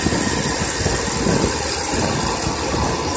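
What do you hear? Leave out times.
BC404 40 hp tractor's engine running steadily as it pulls a three-bottom plough through the soil.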